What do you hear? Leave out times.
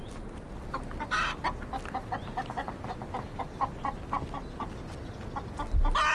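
Chicken clucking.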